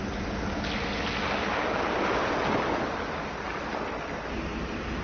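A motor running steadily at low speed, with a loud rushing noise over it that swells through the middle and then eases.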